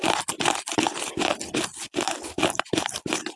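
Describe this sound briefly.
Slate pencils being bitten and chewed: a dense run of sharp, crisp crunches in quick succession, with two brief pauses.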